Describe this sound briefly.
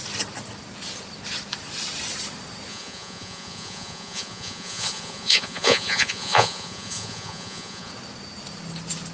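Sparse, faint clicks and clinks of small metal parts being handled and lifted off the axle of a Sturmey-Archer AG 3-speed Dynohub during disassembly, over a faint steady hum.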